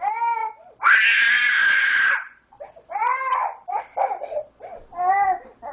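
Toddler crying in a tantrum: a long, loud wail about a second in, then a string of shorter sobbing cries, with a sharp click near the end.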